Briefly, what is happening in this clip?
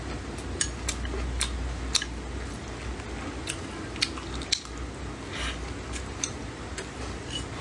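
Chopsticks clicking and scraping against a ceramic rice bowl in many short, irregular taps, with chewing of rice and cured pork between them.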